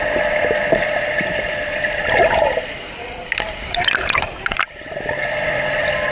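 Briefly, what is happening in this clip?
Underwater sound in a swimming pool, heard through the camera: a steady hum with muffled swells of water churned by a small child swimming.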